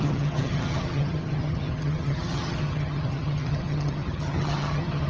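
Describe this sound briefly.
Car driving at steady speed, heard from inside: a constant low engine and road rumble with tyre hiss, swelling faintly a few times.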